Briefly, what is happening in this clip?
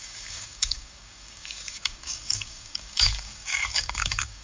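Small hand tools and metal parts worked on a rusty sheet-metal Märklin model locomotive frame: scattered sharp clicks and taps.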